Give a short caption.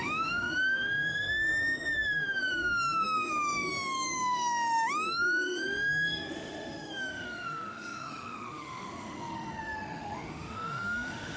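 Fire service vehicle sirens, loud and close.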